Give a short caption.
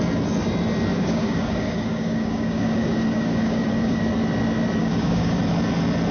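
Steady cabin noise inside an Airbus A330-300 airliner: an even low hum with a faint high whine running over it.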